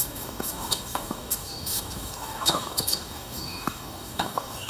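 Tennis rally on a hard court: tennis balls struck by rackets and bouncing on the court, sharp knocks at irregular intervals, the loudest about two and a half seconds in. Faint short high chirps sound in the background.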